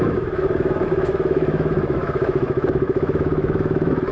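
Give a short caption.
KTM RC 200's single-cylinder engine running as the bike is ridden, its note rising and dipping with the throttle.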